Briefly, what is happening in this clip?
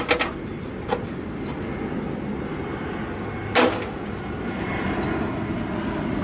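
Sheet-metal cooling tin on an air-cooled VW Type 3 engine knocking as it is forced into place, a handful of sharp knocks.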